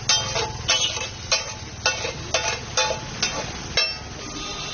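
Flat metal spatula scraping and striking a large iron tawa as pav bhaji is mashed and spread, in even strokes roughly every half second, over a steady low rumble.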